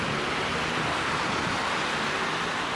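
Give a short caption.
Steady road-traffic noise of cars driving on a wet, slushy road.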